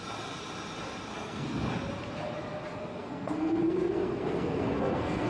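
R46 subway train pulling out of the station. Its traction motors give a whine that climbs steadily in pitch from about halfway through, over growing wheel and rail rumble and a couple of sharp clacks.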